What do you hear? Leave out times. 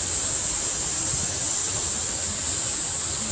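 Cicada chorus.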